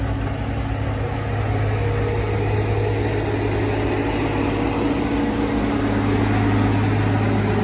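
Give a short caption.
Komatsu GD655 motor grader's diesel engine running steadily under load as it works material.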